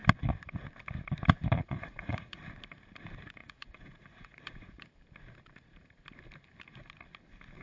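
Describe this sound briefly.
Wind rumble and handling noise on a body-worn action camera's microphone as the wearer walks through grass, with irregular clicks and thumps.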